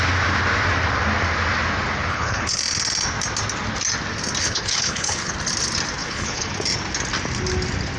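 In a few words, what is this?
traffic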